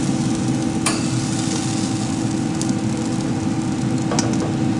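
Sauced chicken wings laid one by one with metal tongs on the hot grate of a Green Mountain Grill Daniel Boone pellet grill: a steady hiss with a faint hum underneath, and a sharp click of the tongs about a second in and again about four seconds in.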